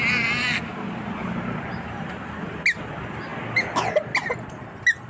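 Roadside traffic noise running steadily. A wavering high-pitched tone sounds for under a second at the start, and a few short high squeaks come later, the last one the loudest.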